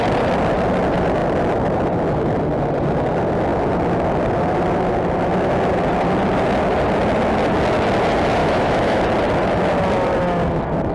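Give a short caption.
Race car engines running hard at high revs, very loud and distorted, with wind noise on the microphone.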